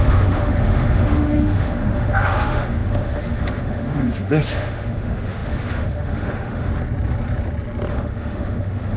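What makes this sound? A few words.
wind noise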